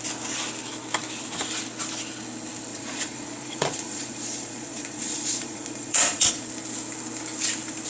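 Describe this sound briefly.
Eggs frying in hot leftover sausage grease in a nonstick pan, with a steady sizzle and small pops of spattering fat.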